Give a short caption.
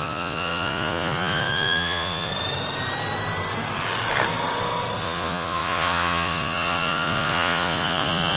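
Large scale model EH101 helicopter with electric drive spooling up: a steady whine rising slowly in pitch and getting louder as the rotors speed up.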